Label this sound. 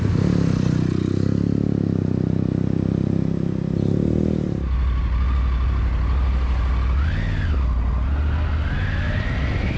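motorcycle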